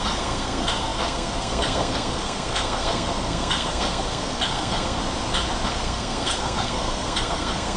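Commuter train wheels clicking over rail joints in a regular rhythm, about once a second, over the steady rumble of the train running at speed, heard inside the passenger coach.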